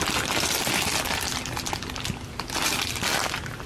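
Clear plastic bag crinkling and rustling as hands unwrap a metal retractable keychain, with a louder burst of crinkles around three seconds in.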